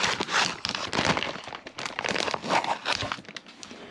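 Plastic film being peeled off a meal-kit potato tray, a run of irregular crinkles that is busiest in the first three seconds and thins toward the end.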